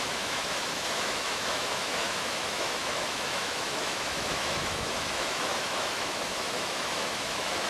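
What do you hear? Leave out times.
Shichirigataki waterfall rushing steadily down rock into its plunge pool: a dense, unbroken hiss of falling water.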